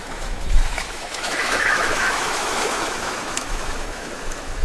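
Sea waves washing and splashing against jetty rocks, with an uneven rushing that swells about two seconds in.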